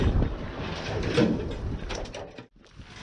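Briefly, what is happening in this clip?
Noise on a fishing boat's deck: a low rumble with wind on the microphone and scattered knocks and clatter of handling.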